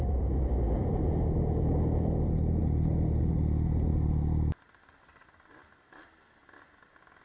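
Motorcycle riding at speed: engine and wind rumble on a helmet-camera microphone, loud and steady. It cuts off suddenly about five seconds in, leaving a much quieter, low motorcycle engine sound with a few faint knocks.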